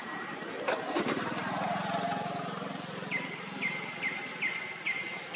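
A bird calling six short chirps in a row, about two a second, each a quick falling note that settles into a brief steady tone. Before the chirps come two sharp clicks and a low motor hum that rises and then fades.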